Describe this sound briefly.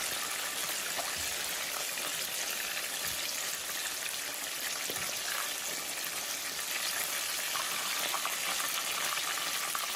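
Chicken wings deep-frying in hot oil, a steady dense crackling sizzle: the first fry of a double fry meant to make them crunchy.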